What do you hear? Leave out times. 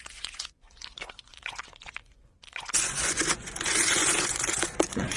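A run of short clips joined by abrupt cuts.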